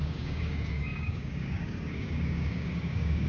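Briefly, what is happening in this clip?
Electric hair clippers buzzing steadily as they cut hair, over a low rumble.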